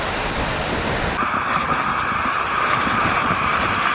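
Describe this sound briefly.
Small surf waves washing over shallow water on a sandy beach, with wind buffeting the microphone.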